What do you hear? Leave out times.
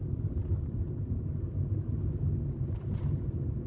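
Car driving at low speed, heard from inside the cabin: a steady low rumble of engine and road noise.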